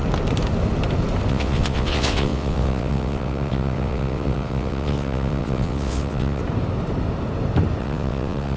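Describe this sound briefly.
Toyota Sequoia driving in heavy rain, heard from inside the cabin.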